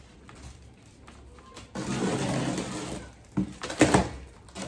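Packing tape on a large cardboard box being slit open with a knife, a scraping noise of about a second and a half, then the cardboard flaps pulled open with a few sharp snaps and knocks.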